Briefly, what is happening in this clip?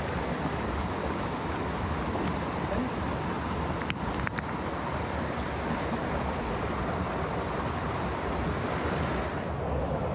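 Mountain stream rushing over rocks in a steady wash of water noise.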